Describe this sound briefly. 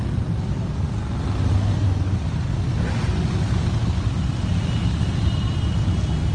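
A procession of Harley-Davidson V-twin motorcycles riding past in a steady low rumble.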